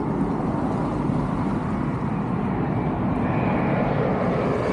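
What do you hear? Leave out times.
Jet airliner passing low overhead on its landing approach.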